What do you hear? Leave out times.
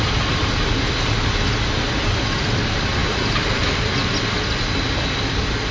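Passenger train rolling slowly along the track, heard from on board: a steady low rumble of running gear.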